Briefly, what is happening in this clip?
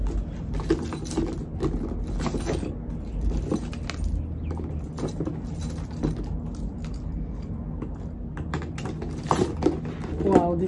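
White wrapping rustling and crinkling as a handbag is unwrapped, with the metal chain strap of a thin chain handle crossbody bag clinking and jingling as it is lifted and handled.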